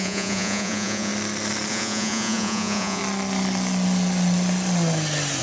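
Diesel pickup truck engine held at high revs under full load while pulling a weight-transfer sled, a steady heavy drone. About five seconds in, the revs drop away quickly as the pull ends, and a high whistle falls in pitch near the end.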